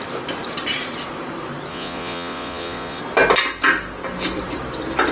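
Metal parts clinking and knocking against a cylinder liner in a bare engine block, with a few light clicks and a sharp cluster of knocks a little before the midpoint.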